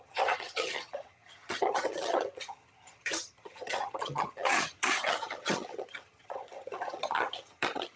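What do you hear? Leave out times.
Hard plastic card holders (toploaders) clicking and clattering against one another as fingers flip through a cardboard box packed with them, in short irregular runs.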